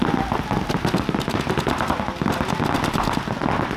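Paintball markers firing in a rapid, uneven stream of shots, many a second.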